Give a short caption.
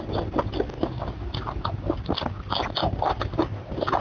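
Close-miked eating sounds of a bowl of chicken soto with glass noodles: wet chewing, crunching and slurping of noodles.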